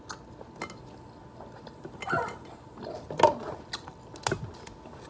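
King crab leg shell being cracked and picked apart by hand, with chewing: a scattering of sharp snaps and clicks, the loudest about three and a half seconds in.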